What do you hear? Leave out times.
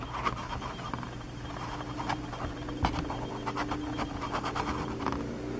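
Fingers handling and turning a Riddell pocket-size plastic mini football helmet on a tabletop: quiet scratching and rubbing with a few small clicks.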